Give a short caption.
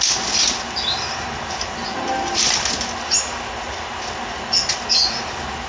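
Squirrel scratching and rummaging among hazelnuts and soil in a tub.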